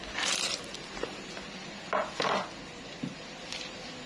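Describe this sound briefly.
Crisp fried melinjo-skin chips clattering and rattling as a plastic spatula scrapes them from a container into a plastic jar.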